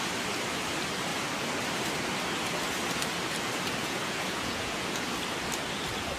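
Stream water running over rocks: a steady rushing hiss with a few faint ticks.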